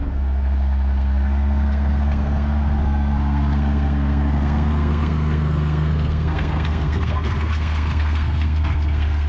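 Massey Ferguson 6290 tractor's diesel engine running steadily under load, pulling a Triple K spring-tine cultivator through stony ground, with wind noise on the microphone.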